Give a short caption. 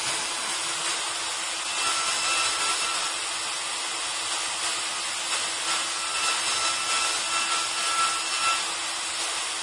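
High-speed electric router spindle on a robot arm, milling a block with a dense cutting noise over a steady motor whine.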